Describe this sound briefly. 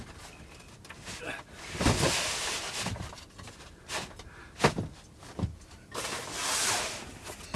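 Pull-out bed in a camper van being slid out and handled by hand: a few wooden knocks and thumps.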